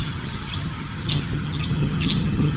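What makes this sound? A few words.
bird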